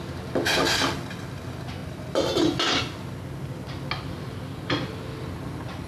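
Stainless steel pot and lid clinking: two short bursts of metal-on-metal clatter, the second louder, as the lid is set on the pot, followed by a few light ticks.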